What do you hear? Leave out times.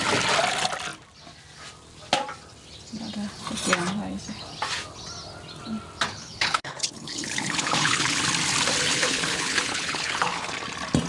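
Hands swishing peeled raw shrimp in a stainless steel bowl of water, with a few knocks against the metal.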